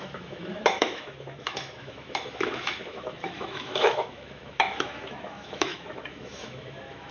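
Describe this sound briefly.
Metal ladle scraping and clinking against the inside of a metal pressure cooker as rice is stirred in masala, in irregular strokes.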